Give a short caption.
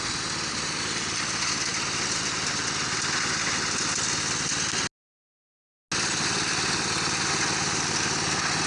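Snapper rear-engine riding mower's gasoline engine running steadily as the mower drives over the grass.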